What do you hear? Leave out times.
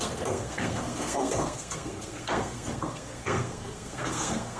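Chalk drawing straight lines on a chalkboard: a series of short, irregular scraping strokes and taps.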